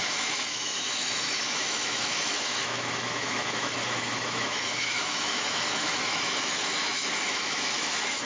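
Benchtop belt sander running with a steady motor hum while a long strip of frame wood is pressed along the moving belt. The sanding hiss grows stronger about two and a half seconds in and eases again near the end as the wood is worked against the belt.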